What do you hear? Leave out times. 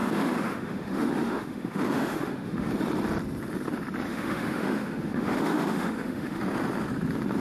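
Skis scraping over groomed snow while skiing downhill.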